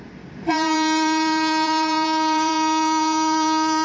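A train horn sounding one long, steady, single note that starts abruptly a little under a second in.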